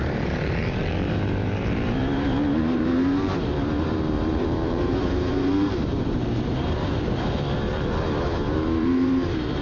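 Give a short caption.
Motocross bike engines revving up and dropping off again and again, their pitch climbing and falling in repeated sweeps.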